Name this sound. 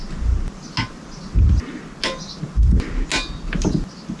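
torque wrench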